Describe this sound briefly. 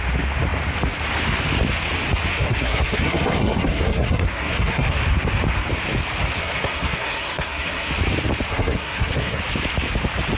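Car driving slowly through deep floodwater: water sloshing and splashing around the body and wheels, with many irregular splashes and knocks, over wind on the microphone.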